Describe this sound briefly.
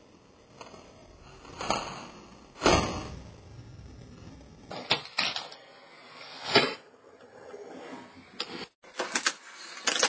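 Tech Deck fingerboard being flicked and landed on a wooden desk and a cardboard box. A series of sharp clacks comes at uneven intervals.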